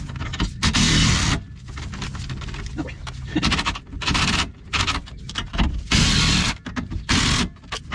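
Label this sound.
metal tools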